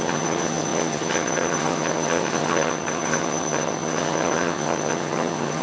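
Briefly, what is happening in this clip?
Loud, steady industrial din from a steel hot-working line with an induction heating furnace, with a thin, high, steady whine over it.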